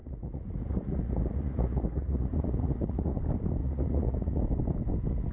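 Wind rushing and buffeting over the microphone on a moving Yamaha XT1200Z Super Ténéré motorcycle, with a steady low rumble underneath. It cuts in abruptly just after the start.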